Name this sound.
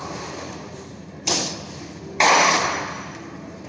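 knocks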